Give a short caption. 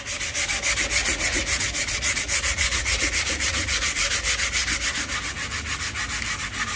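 Ebony axe handle being hand-sanded with sandpaper: quick back-and-forth scratchy rubbing strokes along the wood.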